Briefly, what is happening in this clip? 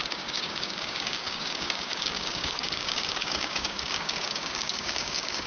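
Two-way zipper being drawn slowly along the fabric of a folding hand wagon to open its footwell extension: a long run of fine, rapid ticks with fabric rustling.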